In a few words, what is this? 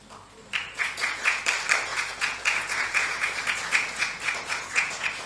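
clapping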